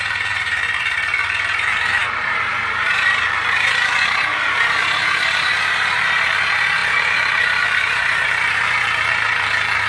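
Swaraj 744 XT tractor's three-cylinder diesel engine running hard and steadily under heavy load as the tractor works through loose dune sand.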